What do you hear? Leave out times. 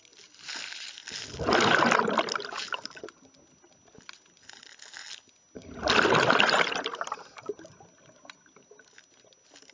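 Underwater bubbling.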